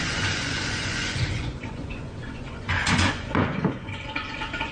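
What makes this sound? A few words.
tap water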